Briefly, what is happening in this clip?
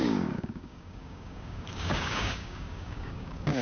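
Chainsaw cutting into a cottonwood trunk.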